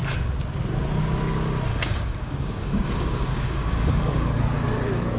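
Steady low hum of an idling motor-vehicle engine, with two sharp clicks about half a second and one and a half seconds in.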